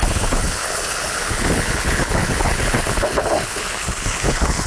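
A steady hiss with a low rumble underneath, without a break.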